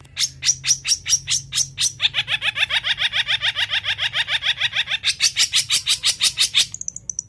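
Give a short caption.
Male long-tailed shrike (cendet) in breeding condition calling: a run of sharp repeated notes.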